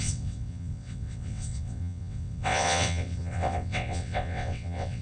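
Hands working on a cast-aluminium rear differential housing: faint scattered clicks and taps as the axle seals are pressed in and the case is handled, with one louder knock about two and a half seconds in.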